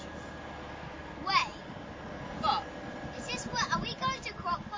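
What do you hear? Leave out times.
Inside the cab of a converted lorry while it drives: a steady low engine drone and road rumble.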